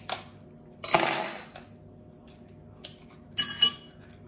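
A table knife tapping an egg to crack its shell: a few quick sharp taps, then a louder, longer knock about a second in. More clicks and a short crackle come as the shell is pulled apart over a glass measuring jug near the end.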